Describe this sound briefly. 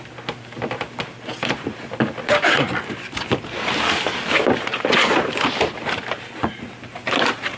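Cardboard shipping box being unpacked by hand: sticker and cardboard rustling, a dense stretch of scraping and rustling as the hardshell guitar case is slid out of the box, and many small knocks and clicks as the case is handled.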